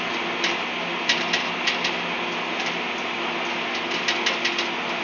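A steady low hum with scattered, irregular sharp ticks over it, about a dozen in all.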